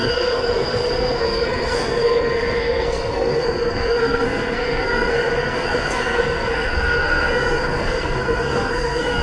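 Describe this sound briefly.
Tokyu 5000 series subway train running at speed, heard from inside the car: a steady whine from its Hitachi IGBT VVVF inverter and traction motors, with several held tones over wheel and track rumble.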